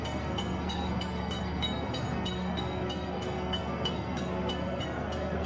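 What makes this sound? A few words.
crossing bell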